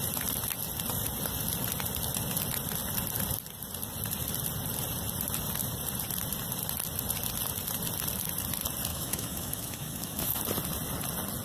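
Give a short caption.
Dry grass burning in the open: a steady hiss of flames with many sharp crackles and pops.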